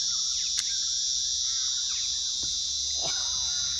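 Steady high-pitched drone of cicadas, with scattered short bird calls over it and a single sharp click just under a second in.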